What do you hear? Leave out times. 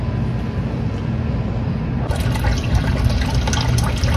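A steady low hum.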